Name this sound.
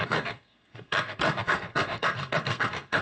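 fret saw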